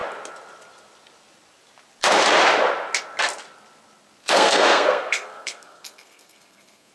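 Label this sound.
rifle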